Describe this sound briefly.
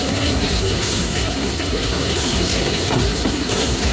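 Steady sizzling and bubbling of food cooking in steel pans on a hob, as fish and prawns are stirred in one pan with a wooden spoon; a few sharp clinks of utensils on the pans.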